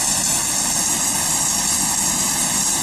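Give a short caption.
Shower spray running steadily: a continuous even hiss of falling water.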